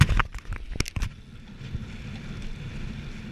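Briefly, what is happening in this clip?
Gravel bike riding fast over a dirt-and-gravel track: a steady rumble of tyres and wind on the microphone, with scattered knocks as the bike jolts over bumps.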